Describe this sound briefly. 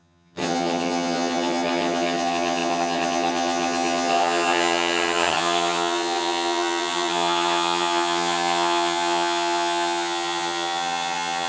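Husqvarna 450 Rancher two-stroke chainsaw running and cutting through a maple log.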